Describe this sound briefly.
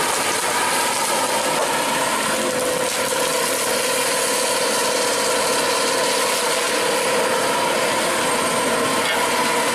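Tracked feller buncher with a disc-saw felling head working: diesel engine, hydraulics and the spinning saw disc run steadily with a constant whine.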